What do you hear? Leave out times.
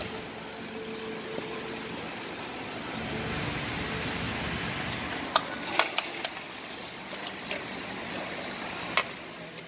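Steady traffic and street noise with scattered short clicks and knocks, from the blender jar and plastic cups being handled and the smoothie poured.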